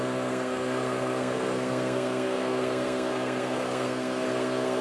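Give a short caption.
Lake Renegade 250 amphibian's six-cylinder piston engine and pusher propeller at takeoff power, heard inside the cockpit: a loud, steady drone made of several even tones.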